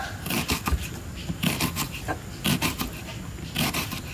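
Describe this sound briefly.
Small kitchen knife chopping an onion on a wooden chopping board.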